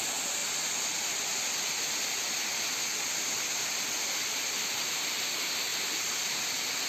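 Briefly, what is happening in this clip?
Waterfall: a steady, unbroken rush of falling water.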